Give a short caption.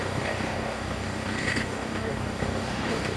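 A steady low motor hum.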